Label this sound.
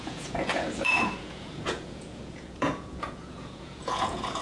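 pouring milk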